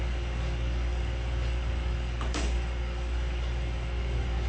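Steady electrical hum and room noise from desk equipment, with a single sharp click about two and a half seconds in.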